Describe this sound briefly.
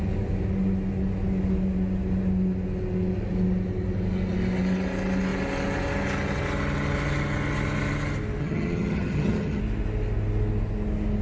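Remapped Land Rover Discovery TD5 five-cylinder turbodiesel pulling under acceleration, heard from inside the cabin over a steady drone.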